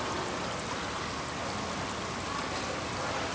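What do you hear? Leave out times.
Steady splashing of running water in a seafood market.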